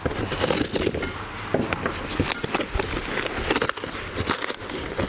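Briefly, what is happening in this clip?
Cardboard box being torn open by hand.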